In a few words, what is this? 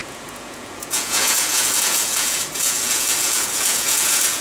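hammer and anvil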